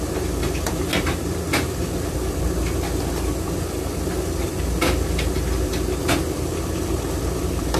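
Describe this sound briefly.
Small plastic puto molds clicking and tapping against an aluminium steamer tray as they are set down and shifted into place, a dozen or so sharp ticks scattered irregularly, over the steady low sound of the water boiling underneath.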